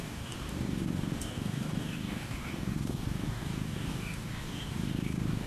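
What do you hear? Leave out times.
A sleeping cat purring.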